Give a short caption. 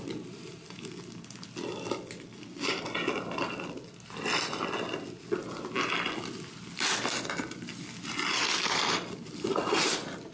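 Shipping packaging being torn open and crinkled by hand, in irregular bursts of tearing and rustling broken by a few short pauses.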